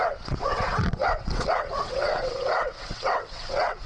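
Dogs barking repeatedly in play, short barks of varying pitch about two or three a second, with a couple of low thuds in the first second.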